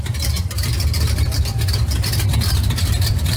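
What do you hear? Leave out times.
A 1969–70 Shelby Mustang's V8 exhaust burbling loudly and unevenly as the car rolls by at low speed.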